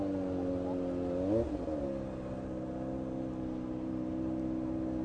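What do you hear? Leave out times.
Kawasaki ZX-25R's 250 cc inline-four engine running at low revs, with about five brief throttle blips in which the pitch jumps up and falls straight back.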